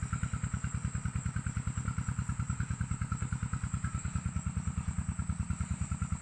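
A small engine running steadily, with a fast, even pulsing beat and no change in speed.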